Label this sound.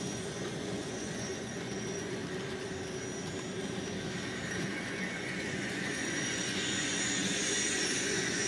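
model locomotive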